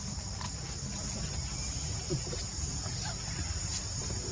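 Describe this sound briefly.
Steady high-pitched buzzing of insects.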